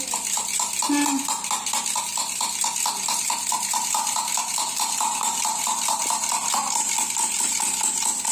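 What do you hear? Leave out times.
Wire balloon whisk beating eggs in a stainless steel tumbler: a fast, even clatter of the wires striking the metal sides.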